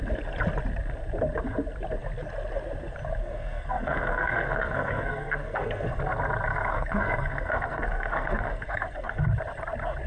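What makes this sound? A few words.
boat engine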